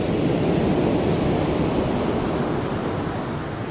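Ocean surf washing against a rocky shore: a steady rushing noise that eases off slightly toward the end.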